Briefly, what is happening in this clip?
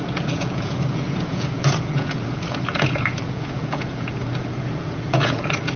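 Metal spoon clinking against a stainless steel pot as dried elderflower is spooned into the water and the bay leaf tea is stirred.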